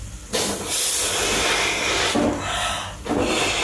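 A latex balloon being blown up by mouth: two long breaths hiss into it, the first about half a second in and the second starting a little after three seconds, with a short quick breath in between.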